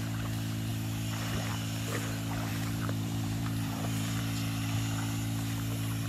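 Small 139F four-stroke engine of a portable power sprayer running at a steady speed, a constant even hum, driving the pump that feeds the spray hose. A few short faint chirps sound over it.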